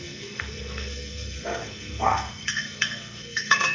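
A metal utensil clinking several times against a glass plate, in a quick cluster of sharp, briefly ringing clinks about two and a half seconds in, after some softer handling sounds.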